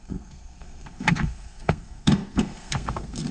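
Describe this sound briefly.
Irregular small clicks, taps and rattles of hand tools and trim parts being handled at a car's center console, with a scrape now and then.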